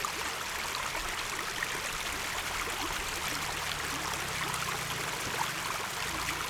Guanxi Township, Hsinchu County - The sound of water
The sound of water, Binaural recording, Zoom H6+ Soundman OKM II